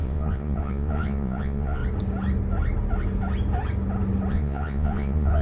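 Guinea pig wheeking: short high squeaks repeated quickly and evenly, about three or four a second.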